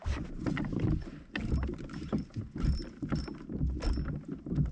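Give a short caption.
Water slapping and splashing against a plastic sit-on-top kayak's hull as it moves, with irregular knocks and clatter from the boat and its gear.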